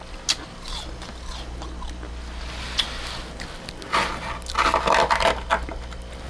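A metal spoon scraping and scooping into thick, fluffy freezer frost, making crisp crunching, loudest for about a second and a half past the middle. A couple of sharp clicks come earlier, and a low steady hum runs underneath.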